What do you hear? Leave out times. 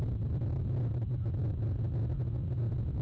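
Steady loud low rumble.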